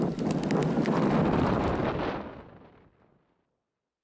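A rushing burst of wind noise on the microphone, with scattered clicks, swelling and then fading out about three seconds in.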